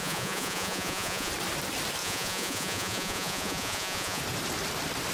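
Steady rain falling outdoors, an even hiss with a low rumble underneath.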